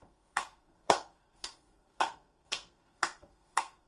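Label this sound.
hand clap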